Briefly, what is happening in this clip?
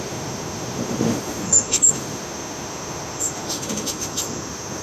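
Steady high-pitched chorus of crickets.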